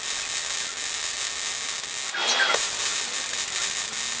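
MIG welding arc running with a steady hiss as a bead is laid along the edge of 5 mm steel plate; it stops for a moment about two and a half seconds in, then starts again.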